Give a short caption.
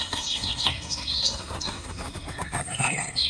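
Small birds chirping and singing in repeated quick trills that come and go in spells, over the soft scrape of a hand carving gouge cutting into wood.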